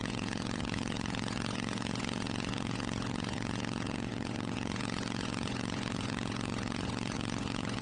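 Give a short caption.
Harley-Davidson Forty-Eight's air-cooled 1200 cc V-twin running through a Vance & Hines exhaust.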